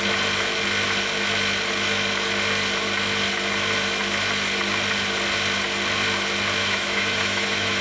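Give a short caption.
Bosch Logixx WAS32461GB front-loading washing machine running, its drum turning slowly with wet pillows and water still inside, and a steady low mechanical hum.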